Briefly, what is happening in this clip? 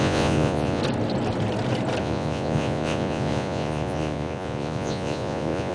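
Isuzu Giga dump truck driving over a rough gravel road, heard from inside the cab: the diesel engine running steadily under constant rattling and clicking as the truck jolts over the stones.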